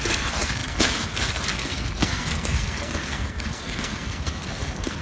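Footsteps crunching on wet beach pebbles, an uneven series of sharp crunches a few times a second, over a low steady rumble.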